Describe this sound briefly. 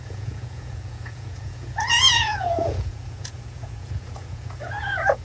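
Newborn kitten mewing: three high-pitched cries.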